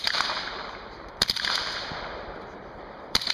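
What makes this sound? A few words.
submachine gun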